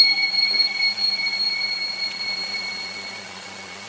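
A clinical tuning fork struck once and left ringing, a clear high tone that fades slowly over about three seconds. It is set vibrating to test vibration sense at the shoulder.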